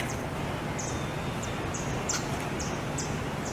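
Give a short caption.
Birds calling outdoors.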